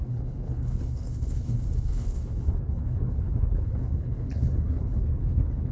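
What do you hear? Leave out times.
Steady low rumble of a car's engine and tyres heard from inside the cabin while driving.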